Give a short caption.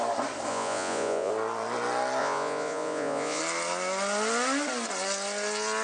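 Hillclimb race car engine revving hard as it passes and climbs away, its pitch climbing and dropping again and again with the gear changes.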